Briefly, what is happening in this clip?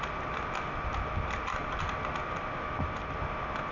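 3x3 Rubik's cube being turned quickly by hand: a fast, irregular run of plastic clicks as the layers snap round, over a steady background whine.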